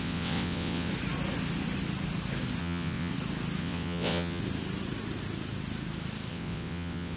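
Steady outdoor background noise, a hiss over a low hum, with one sharp click about four seconds in and a fainter one near the start.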